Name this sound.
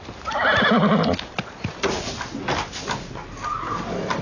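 horse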